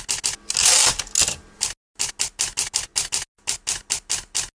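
Typewriter keys clacking in quick runs of about five to six strikes a second, broken by short pauses, with a longer noisy stretch about a second in.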